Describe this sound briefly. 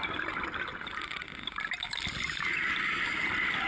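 A scuba diver breathing through a regulator underwater. Gurgling surges of exhaled bubbles alternate with hissing inhalations that carry a faint steady whistle, over several breaths.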